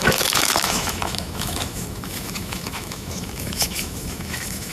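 Foil trading-card pack wrapper crinkling for about the first second, then near quiet with a few faint ticks as the cards are handled.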